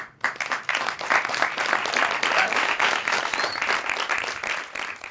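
Audience applauding: a couple of lone claps, then full applause within about a second, easing off slightly near the end.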